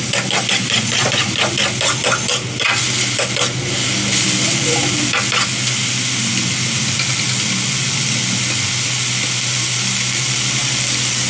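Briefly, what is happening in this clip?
Sliced pork shoulder sizzling in hot oil in a wok while a spatula stirs it, with many sharp clicks of the spatula against the wok.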